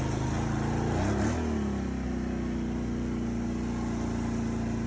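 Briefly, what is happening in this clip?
Can-Am Outlander 800 XMR ATV's V-twin engine running under throttle while riding, loud and steady.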